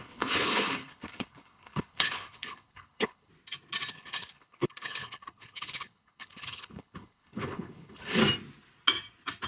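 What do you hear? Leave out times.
Steel workpieces (square tube, roller chain, sprockets) knocking, clinking and scraping as they are handled on a wooden workbench, in many short irregular bursts.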